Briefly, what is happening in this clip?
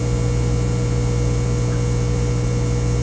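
Steady electrical hum with several constant tones over a faint hiss, the sound of an aquarium fish room's running equipment.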